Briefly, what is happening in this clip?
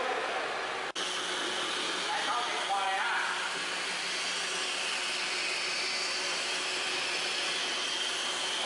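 Forklift engine running steadily with people talking in the background.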